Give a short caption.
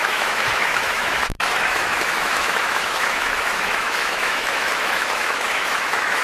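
Audience applauding, starting suddenly and holding steady.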